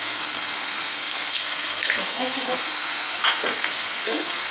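Water at a rolling boil in an aluminium pot on a gas stove: a steady bubbling hiss, with a few faint clicks and taps about one and a half and three and a half seconds in.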